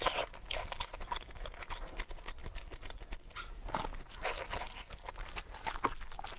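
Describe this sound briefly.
Close-miked biting and chewing of soft dumplings: a steady run of short mouth clicks and smacks.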